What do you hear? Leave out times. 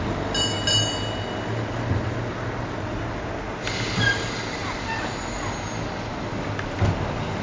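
Electric tram approaching slowly on its rails, with a steady low rumble of wheels and motors.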